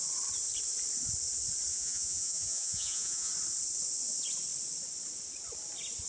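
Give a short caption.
Insect chorus.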